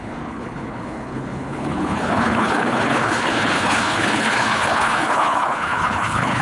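A BMW car coming round a wet roundabout towards and past the camera. Its engine note builds from about a second in, over a loud hiss of tyres on the wet road, and the sound eases off near the end.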